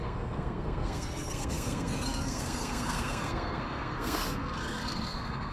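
Axial SCX24 micro crawler's small electric motor and gears whining, the pitch wavering with the throttle, over a steady low rumble.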